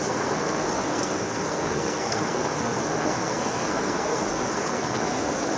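Heavy thunderstorm rain in a steady downpour: an even, dense hiss with faint ticks of individual drops.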